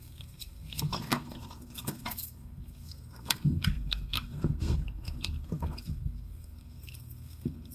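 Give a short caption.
A steel diver watch and its link bracelet being handled with gloved fingers while the case back is fitted.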